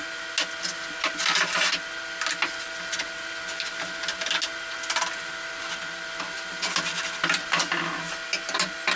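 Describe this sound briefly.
Plywood parts of an articulating arm being handled and fitted together on a workbench.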